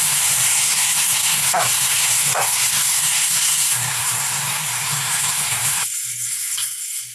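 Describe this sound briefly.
Cubed lamb hitting a hot stainless steel skillet and sizzling loudly as it is stir-fried, with a few short clicks of a wooden spatula against the pan.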